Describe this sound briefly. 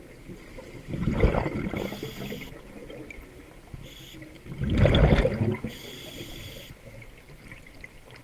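Scuba regulator breathing underwater.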